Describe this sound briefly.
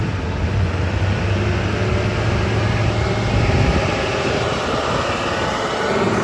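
Caterpillar D350D articulated dump truck's diesel engine running as the truck drives past on gravel, its engine note shifting in pitch a few times.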